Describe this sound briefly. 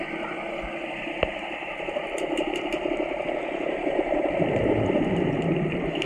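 Underwater sound picked up by a diving camera.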